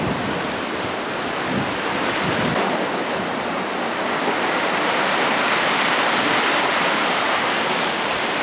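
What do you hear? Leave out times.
Sea surf washing onto a rocky shore, a steady rush of water, with wind buffeting the microphone.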